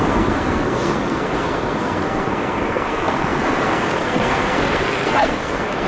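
North Sea waves washing onto a sand and rock shore, a steady rushing with wind buffeting the microphone. Two short, sharper sounds stand out near the end, the second the loudest.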